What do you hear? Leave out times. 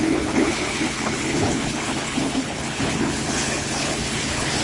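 Freightliner M2 box truck's engine idling steadily.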